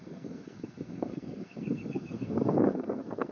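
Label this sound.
wind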